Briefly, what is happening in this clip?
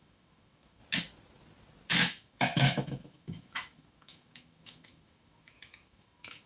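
Scattered small metal clicks and scrapes as a Schlage Primus brass lock cylinder is taken apart with a small screwdriver.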